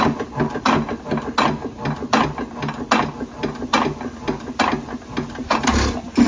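A 6 hp headless Witte single-cylinder hit-and-miss engine running, its flywheels turning. Its moving parts clack a little more than once a second, with lighter clicks between, while it coasts between firings. Near the end comes one heavier, deeper stroke, typical of the engine firing once to keep its speed up.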